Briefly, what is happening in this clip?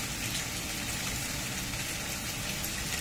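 Steady rain falling through tree leaves onto leaf-covered ground.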